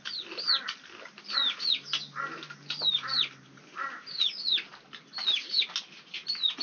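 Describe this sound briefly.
Chickens calling.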